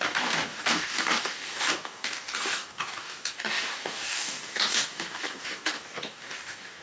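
A cardboard gift box being handled as its lid is fitted on: a string of light knocks and taps, with cardboard scraping and rustling.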